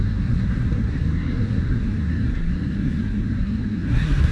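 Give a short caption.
Sport motorcycle engine heard from the rider's seat over wind rush.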